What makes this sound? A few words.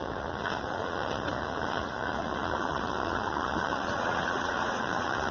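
creek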